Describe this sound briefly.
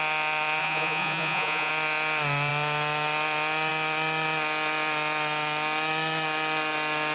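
Stihl MS 193 T two-stroke top-handle chainsaw: a quick blip of the throttle.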